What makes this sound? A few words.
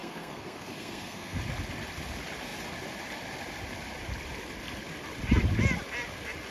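duck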